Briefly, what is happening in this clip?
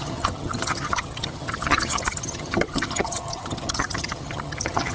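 Hands squelching and sloshing raw chicken breasts through an oily mustard-and-lemon marinade in a glass bowl: a run of irregular wet squishes and small clicks as the meat is kneaded and turned.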